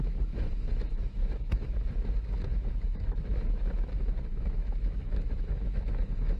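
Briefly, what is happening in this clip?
Steady wind rush on the microphone of a motorcycle-mounted camera at road speed, strongest as a low rumble, with the Honda NC750S's parallel-twin engine running under it.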